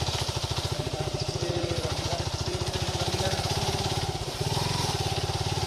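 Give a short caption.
Motorcycle engine running steadily at low speed with an even, rapid firing pulse as it is ridden along a dirt track.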